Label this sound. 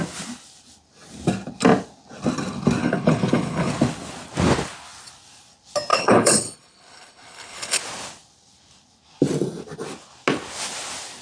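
clay tapping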